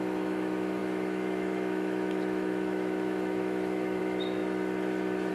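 Statfax chemistry analyzer running with a steady mechanical hum, with one short high beep about four seconds in.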